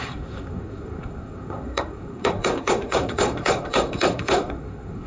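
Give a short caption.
Pin hammer tapping a planer knife back into a Wadkin planer's steel cutter block to set it.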